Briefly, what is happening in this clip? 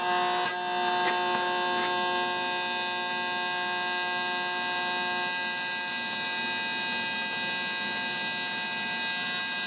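AC TIG welding arc on cast aluminium, set to 175 Hz, buzzing steadily with a high-pitched, many-toned hum.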